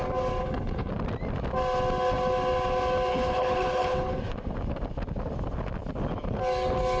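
Air horn of a Pakistan Railways GEU-20 diesel-electric locomotive, heard from inside its moving cab. It sounds several notes at once: a short blast, then a long blast of about two and a half seconds, then another blast near the end. Under it runs the steady rumble of the engine and wheels.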